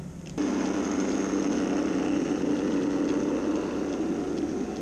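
N-scale model freight train running past on the track: a steady motor hum and rolling wheel rumble with faint clicking, starting abruptly about half a second in.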